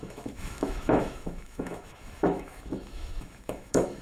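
Wooden spoon stirring a thick, stiff almond cake batter in a glass mixing bowl, scraping and knocking against the glass in repeated strokes about every half second, the strongest about a second in.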